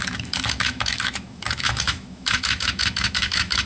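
Fast typing on a Razer Huntsman Mini keyboard with red linear optical Gen 2 switches: a dense run of key strokes, broken by a short pause a little before the middle.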